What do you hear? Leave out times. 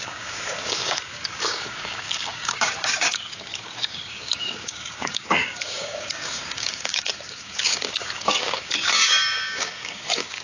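Close-up eating sounds: chewing and slurping of a spicy noodle salad, metal spoons clicking and scraping on a steel tray, and crisp bites into raw vegetables. These come as many short, irregular clicks and smacks.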